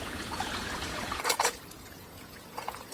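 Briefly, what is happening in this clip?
Small bush creek trickling over stones.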